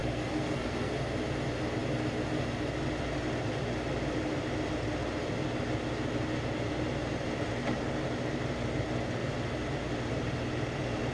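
Metal lathe running steadily, its motor and drive giving an even hum with a few constant low tones, while the tool takes a light finishing pass of about two thousandths along a Delrin bar.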